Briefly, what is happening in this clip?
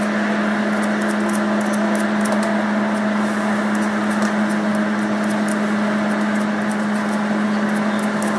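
Steady low hum with a kitchen knife on a wooden chopping block.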